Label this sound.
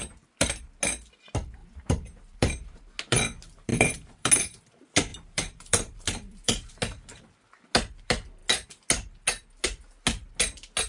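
knocking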